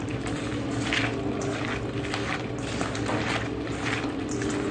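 A hand mixing cut okra with wet onion and garlic paste and spice powders in a stainless steel bowl: soft, irregular squelching and rustling. A steady low hum runs underneath.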